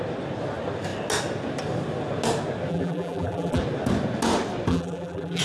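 Sharp knocks and clicks as the roof lantern's aluminium hip top caps are pressed and struck by hand onto the frame until they clip into place: about eight strikes, coming faster in the second half.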